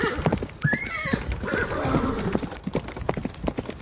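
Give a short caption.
Horse neighing: loud trembling whinnies with hoof clip-clops.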